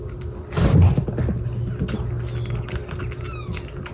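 A kitten eating soft weaning food from a glass bowl: small wet smacking and chewing clicks, with one dull thump about a second in.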